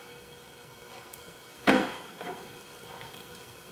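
Mostly quiet, with one sharp click nearly two seconds in and a fainter knock about half a second later: a metal alligator clip and battery cable being handled at a car battery's negative terminal.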